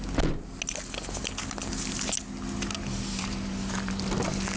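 A loud thump about half a second in, then footsteps on gravel with scattered clicks and knocks, over a steady low hum.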